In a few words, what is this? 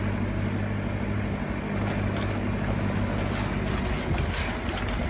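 4x4 vehicle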